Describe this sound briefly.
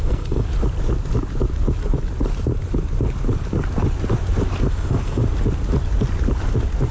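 Wind buffeting the microphone by the sea: a loud, steady low rumble with fast flutter, and a couple of brief hissy gusts.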